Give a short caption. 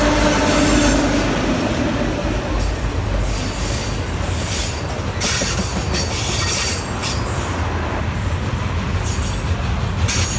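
Diesel-hauled freight trains passing, the locomotives running under load with a steady rumble.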